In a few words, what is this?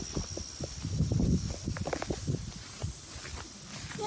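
footsteps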